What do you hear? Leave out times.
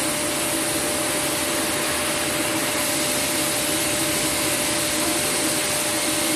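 TIG welding arc on steel plate with argon shielding gas, a steady hiss with a faint constant tone underneath, as an automatic carriage draws the torch along the joint.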